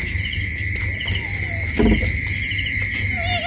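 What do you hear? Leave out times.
Crickets chirping in a steady rhythm over a constant high insect drone.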